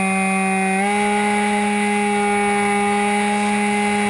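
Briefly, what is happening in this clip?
Onboard sound of a modified SkyFly Max RC plane's motor and propeller: a steady droning whine.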